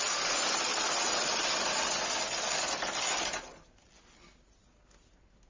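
Carriage of a punch-card home knitting machine pushed along the needle bed, knitting one row: a steady mechanical run lasting about four seconds that stops abruptly.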